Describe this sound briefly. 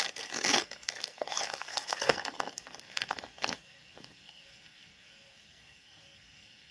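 Foil wrapper of a Pokémon trading card booster pack crinkling and tearing as it is opened by hand.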